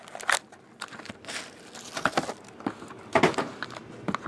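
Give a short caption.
Clear plastic shrink-wrap being torn and peeled off sealed trading-card boxes, crinkling and crackling in irregular bursts, with the cardboard boxes handled and scraped against each other.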